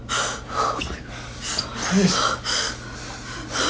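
A woman breathing hard in sharp gasps, about six breaths spread over the few seconds, with a brief strained vocal sound partway through.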